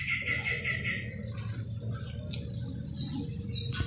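Birds calling faintly: a quick run of chirps at the start, then several short, high whistled notes in the second half.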